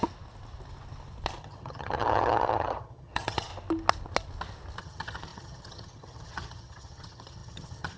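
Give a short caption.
Paintball markers firing: a few single pops.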